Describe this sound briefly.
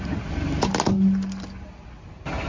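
Small plastic toys cracking under a slowly rolling car tyre on asphalt.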